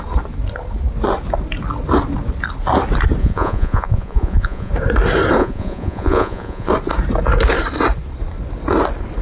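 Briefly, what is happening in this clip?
Close-miked eating of an ice cream in a wafer cone: irregular crisp bites and crunching of the cone, with chewing in between.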